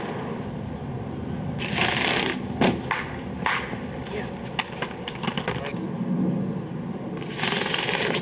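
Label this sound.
soap shoes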